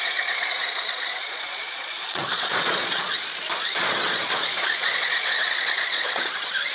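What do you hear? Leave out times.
Electric motors of a toy RC stunt car whining as it drives, the pitch rising again and again as it speeds up.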